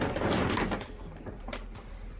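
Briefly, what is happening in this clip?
Dry cat kibble rattling and rustling as a ladle scoops it out of the food bag.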